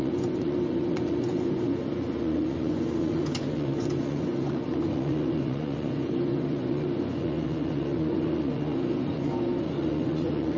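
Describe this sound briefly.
A steady low hum with a constant pitch, with a few faint scattered clicks over it.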